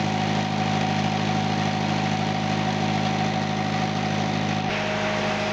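Isuzu Panther four-cylinder diesel engine of a generator set running steadily at governed speed, with a steady whine over it that steps slightly lower about four and a half seconds in.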